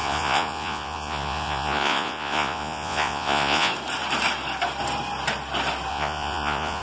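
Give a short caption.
Hitachi EX200 hydraulic excavator's diesel engine running steadily as its bucket knocks down a brick and concrete house, with repeated crashes and clatters of falling masonry and rubble.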